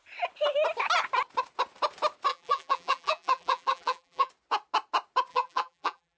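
A domestic hen clucking in a quick, even run of short clucks, about four a second, stopping briefly near the end and then starting again.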